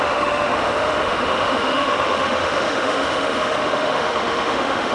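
Diesel locomotive of an alex passenger train, a class 223 Eurorunner, running under power as it hauls the train slowly along the platform, with a steady whine that rises slowly in pitch.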